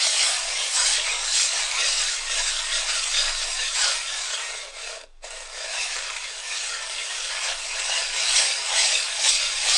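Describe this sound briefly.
Glass muller grinding coarse genuine azurite pigment into watercolour paste on a slab: a gritty scraping that swells and fades with each circular stroke.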